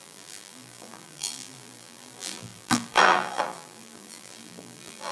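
Kitchenware set down on a table: a sharp click, then a short clatter about two and a half seconds in, as a white ceramic plate holding a metal mesh sieve is put in place. Faint handling noises come before and after.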